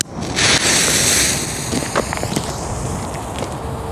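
A jet lighter clicks, then the firecracker's fuse catches about half a second in and hisses loudly for about a second, the hiss fading away over the next couple of seconds.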